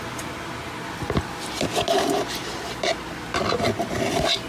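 A spatula scraping thick Greek yogurt out of a plastic tub and tapping against its sides: a run of irregular scrapes and taps starting about a second in, the loudest one near the end.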